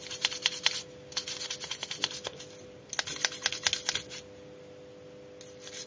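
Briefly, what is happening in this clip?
Toothbrush bristles scrubbing a circuit board to clear flux residue left after desoldering, in about five bursts of quick back-and-forth strokes. A faint steady hum runs underneath.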